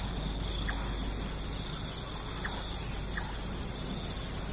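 Crickets trilling steadily in a fast, even pulse, with faint short chirps now and then.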